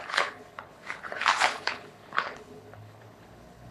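Plastic postal mailing bags crinkling and crackling as they are handled and picked up, in a series of short irregular crackles, the loudest about one and a half seconds in.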